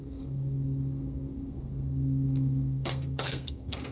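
A low steady hum, then two or three sharp metallic clinks with a brief high ring about three seconds in, as a small steel cutting bit is set down on the workbench.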